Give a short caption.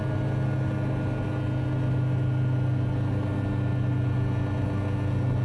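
Car engine and tyre noise heard from inside the cabin while cruising at a steady speed.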